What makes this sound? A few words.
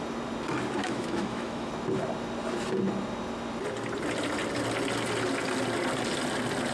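water tap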